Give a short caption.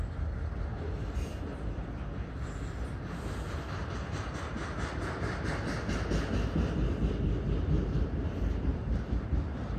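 Freight train of autorack and flat cars rolling past at speed: a steady heavy rumble and rattle of steel wheels over the rails.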